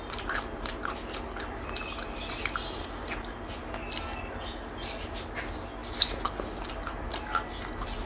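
Close-miked eating: chewing and biting of food with many small irregular clicks and smacks, over a steady low hum.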